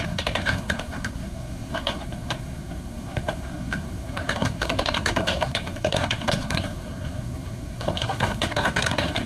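Typing on a computer keyboard: quick runs of keystrokes in several bursts with short pauses between them, and a single sharper keystroke near the end.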